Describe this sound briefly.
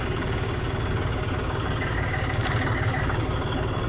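John Deere 5039D tractor's three-cylinder diesel engine idling steadily.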